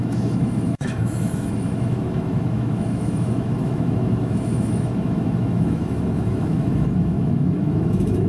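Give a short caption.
Route bus driving along, its engine and road noise heard from inside the cabin.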